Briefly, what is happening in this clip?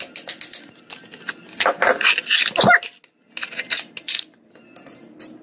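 A thin metal rod prying and scraping at small drilled-out steel plates on a cleaver's tang, with irregular metallic clicks and clinks as the freed plates are knocked loose and set down on a wooden bench.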